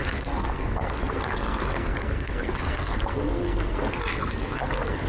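Kayak paddles dipping and dripping on lake water, small irregular splashes and drips, over a steady low wind rumble.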